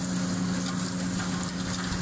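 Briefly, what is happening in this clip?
John Deere 5500 tractor's diesel engine running steadily under load while driving a flail mulcher through maize stalks, with a steady low hum and a hiss from the shredding.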